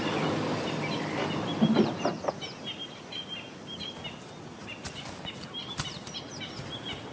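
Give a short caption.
Bush ambience of birds calling.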